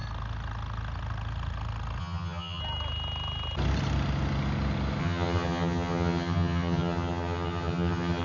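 John Deere tractor's diesel engine idling, then running much louder from about three and a half seconds in as it is revved up to lift the front wheels into a wheelie.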